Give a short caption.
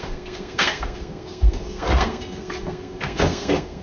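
A spoon stirring thick, creamy macaroni and cheese in a pot: irregular wet squelching and scraping, with a few sharper knocks of the spoon against the pot, over a faint steady hum.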